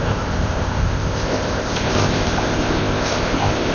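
Steady low rumble of road traffic, with no distinct events.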